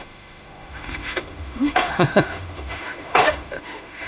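Cleaver blows chopping snake meat on a wooden board: three quick chops about two seconds in, then one more about a second later.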